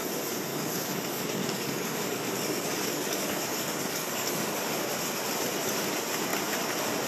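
Steady running noise of a miniature steam engine on the move, with a few faint clicks near the end.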